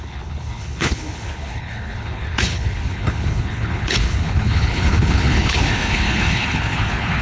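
A consumer firework firing single shots upward: five sharp pops, evenly about a second and a half apart.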